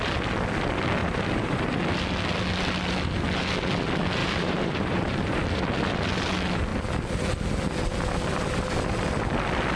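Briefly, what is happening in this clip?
DJI quadcopter's motors and propellers humming steadily while it hovers.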